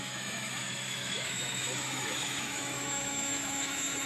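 Align T-Rex 700E electric RC helicopter with a DFC rotor head in flight: a steady high whine from the motor and drivetrain over the hum of the spinning rotor.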